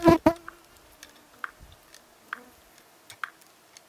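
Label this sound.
mosquito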